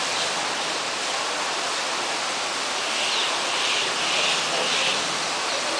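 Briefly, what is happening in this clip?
Steady rushing hiss of water at an open-air bathing tank.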